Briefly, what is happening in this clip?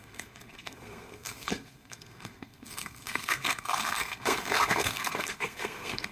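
Foil booster-pack wrapper of Magic: The Gathering cards being torn open and crinkled by hand.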